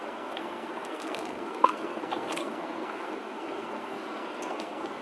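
Water swishing and swirling in a plastic bucket as salt mix is stirred in by hand with a plastic cup, with a few faint drips and one short tick about two seconds in.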